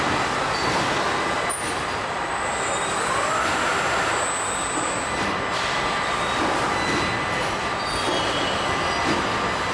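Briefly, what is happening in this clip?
Car assembly hall machinery noise: a steady mechanical hiss and hum with several thin, steady high tones.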